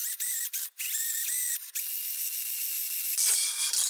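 Cordless drill spinning a spring-loaded stone cylinder hone inside an oiled, rusty cylinder liner: a steady motor whine over a scraping hiss, dropping out briefly about one and two seconds in, with louder scraping surges near the end. The honing is meant to clean off rust and leave cross-hatched scratches for the piston rings.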